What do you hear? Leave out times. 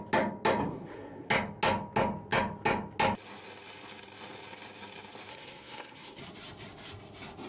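About nine sharp metallic knocks on the steel plate.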